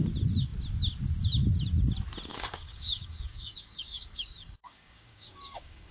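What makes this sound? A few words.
chicken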